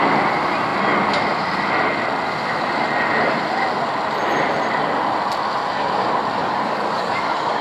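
Boeing 757 twin-jet airliner passing overhead on approach, its engines making a steady jet rush with a faint high whine held throughout.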